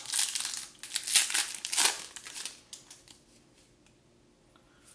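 Foil Magic: The Gathering booster pack wrapper being torn open and crinkled for about two and a half seconds, loudest near the end of that stretch, then the faint handling of the cards pulled from it.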